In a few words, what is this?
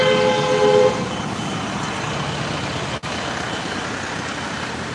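vehicle horn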